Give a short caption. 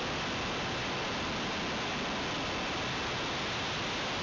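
Steady rushing noise of airflow and propeller on board a radio-controlled orb-shaped aircraft in flight, with faint steady whining tones underneath.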